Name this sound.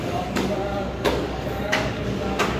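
knife chopping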